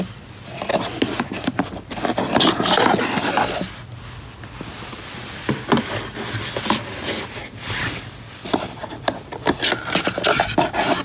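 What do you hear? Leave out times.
Cardboard product box, its fitted inserts and paper leaflets being handled during unpacking.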